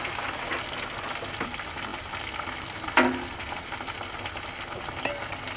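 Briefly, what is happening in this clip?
Onion pieces sizzling in hot oil in a steel kadai, with a steel spatula now and then scraping against the pan as they are stirred.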